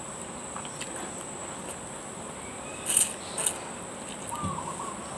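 A person eating instant fried noodles: quiet chewing, with a couple of short slurps of noodles about three seconds in.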